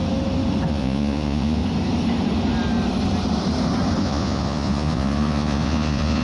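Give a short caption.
Diesel engine of a Hyundai 220 crawler excavator running steadily at work.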